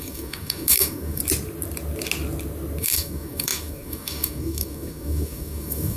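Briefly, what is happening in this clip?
Cracked tempered-glass screen protector being prised off a phone screen with a playing card: scattered sharp cracks and clicks as the broken glass gives way.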